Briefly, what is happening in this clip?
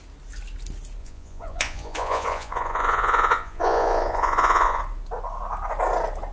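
Laughing kookaburra clucking.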